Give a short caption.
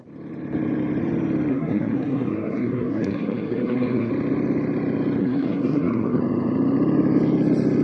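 RC scale crawler with an onboard engine sound unit, its simulated engine running as the truck drives.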